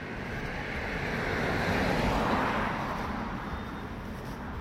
Sound effects > Vehicles
Car 2025-10-27 klo 20.13.02
Car, Field-recording, Finland